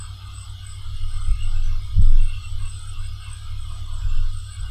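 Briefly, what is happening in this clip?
Room tone between words.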